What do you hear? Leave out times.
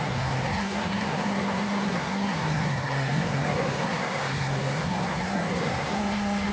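Ford pulling tractor's diesel engine running flat out under full load as it drags a weight-transfer sled down the track: a loud, steady drone.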